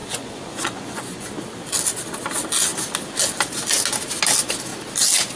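Paper being torn in a run of short rips, a strip coming off a piece of ephemera, with rustling between; the longest and loudest rip comes near the end.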